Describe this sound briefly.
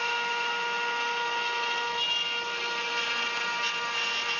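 CNC router spindle whining steadily as a quarter-inch end mill pockets an eighth of an inch into a wooden lid.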